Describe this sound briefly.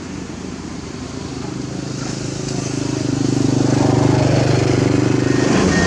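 Diesel engines of hydraulic crawler excavators running under load as they dig rock and dirt, the engine note rising and falling as they work. A few sharp knocks of rock or bucket are heard.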